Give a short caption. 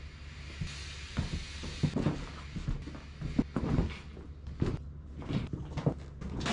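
An inflatable kayak being handled and packed up: irregular knocks and clatter, with stretches of rustling and hissing noise.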